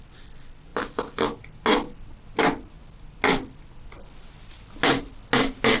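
The sealing strip of a new HP LaserJet toner cartridge pulled out in short tugs: about a dozen brief rasps and clicks of tape sliding out of the plastic cartridge, spaced irregularly.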